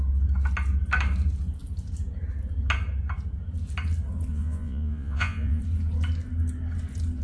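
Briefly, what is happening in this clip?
Hands squishing and tossing sliced bitter gourd through a thick gram-flour batter.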